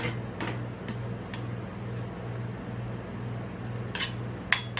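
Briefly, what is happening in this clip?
Metal spatulas chopping and scraping a frozen ice cream mixture on a steel cold plate.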